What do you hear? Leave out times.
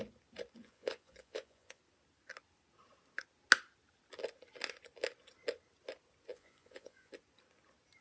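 A lump of white chalk being bitten and chewed close to the microphone.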